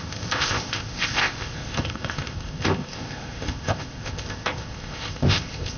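Plastic retaining clips of a 2005 Subaru Impreza's door panel popping loose one after another as the panel is pried off the door: about five sharp snaps, the loudest about three seconds in. It sounds like the panel is breaking, but the clips are made to pop out like this.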